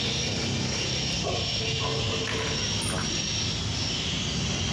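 Steady high-pitched hiss of insects with a low hum underneath, and a few faint clinks of small metal parts being handled.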